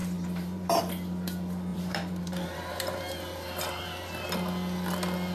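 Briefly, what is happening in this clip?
Electric hand mixer running with a faint, steady hum as its beaters work flour into ube cream cheese batter.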